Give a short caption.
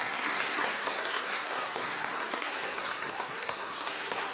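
A small group of people applauding.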